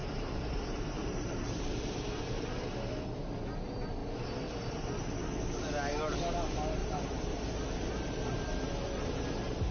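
Steady engine and road rumble of a truck driving along a highway, with a held drone running under it. A voice is heard briefly about six seconds in.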